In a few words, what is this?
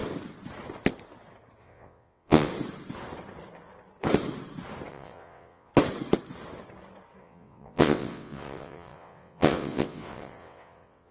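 firework cake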